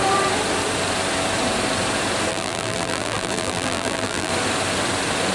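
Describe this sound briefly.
Steady machine drone with a faint constant hum, and faint distant voices now and then.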